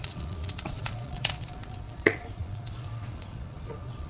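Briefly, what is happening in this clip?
A slotted spatula scraping and pushing melting ghee around a nonstick frying pan.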